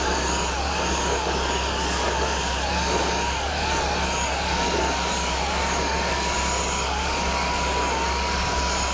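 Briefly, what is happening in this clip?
Small electric paint sprayer's motor whining steadily, its pitch dipping and recovering again and again at an uneven pace.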